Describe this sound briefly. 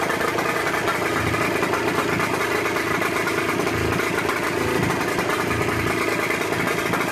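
Johnson POLR-15 22 hp outboard's two-cylinder two-stroke engine running steadily.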